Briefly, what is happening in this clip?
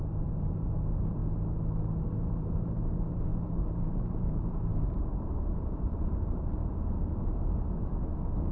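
Mercedes-Benz car driving on a road.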